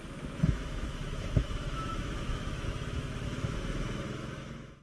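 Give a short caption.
Royal Enfield motorcycle being ridden in town traffic, its engine running under heavy wind rush on the mounted camera's microphone.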